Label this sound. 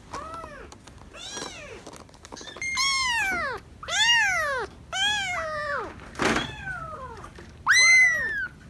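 kitten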